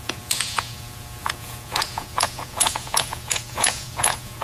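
A quick, irregular run of sharp metallic clicks, about three a second, as a steel hex fitting is turned by hand into a threaded metal port.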